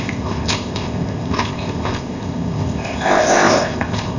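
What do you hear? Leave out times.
Close-miked eating.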